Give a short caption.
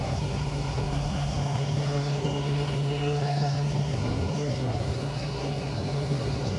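SurfPrep 3x4 rectangular-pad sander with a foam-backed abrasive, held by a cobot arm, running steadily as it sands an MDF cabinet door panel in circular passes. It makes an even, unchanging hum.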